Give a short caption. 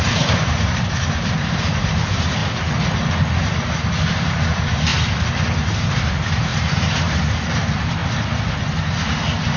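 Freight train wagons rolling past at a distance.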